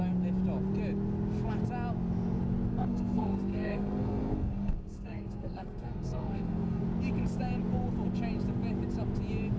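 Ford Focus RS turbocharged engine accelerating at full throttle, heard from inside the cabin. The revs climb steadily, drop sharply at an upshift about four and a half seconds in, then climb again.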